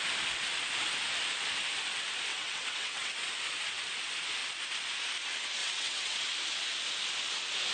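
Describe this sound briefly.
Small waterfall cascading over stepped rock ledges: a steady rush of falling and splashing water.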